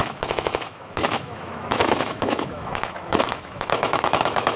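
Small-arms blank fire: scattered single shots and rapid bursts of several cracks in a row, dense through the second half.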